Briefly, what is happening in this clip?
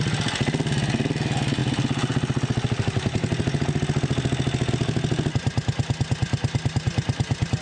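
Simson AWO 425's 250 cc four-stroke single-cylinder engine running loudly while the motorcycle is ridden, its revs rising and falling.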